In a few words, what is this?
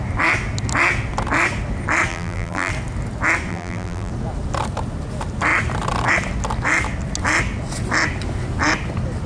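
animal call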